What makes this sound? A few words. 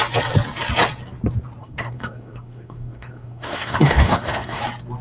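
plastic bag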